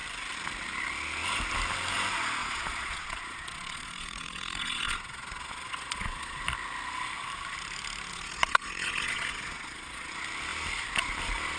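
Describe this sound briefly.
Motocross bike engine at racing speed, heard through a helmet-mounted camera.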